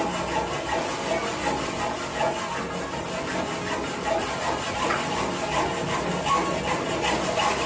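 Hands coating raw chicken pieces in breadcrumbs, a dry rubbing and scraping of crumbs against the bowl and plate, with sharper scrapes and clicks in the second half.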